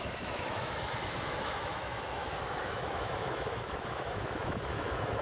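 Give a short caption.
Jet engines of a Spirit Airlines Airbus A320-family airliner landing.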